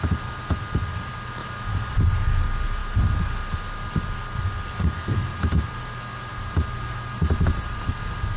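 Soft, irregular knocks and clicks from a computer mouse being clicked to scroll, a dozen or so in all, over a steady hum from the recording setup.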